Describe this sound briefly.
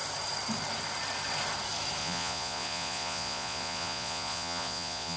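Tofu and vegetables simmering in sauce in a frying pan on an induction hob, a steady hiss.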